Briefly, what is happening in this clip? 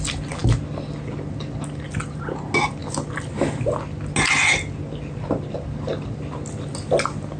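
A person chewing and biting food by hand close to the microphone, mostly quiet, with short crisp crunches.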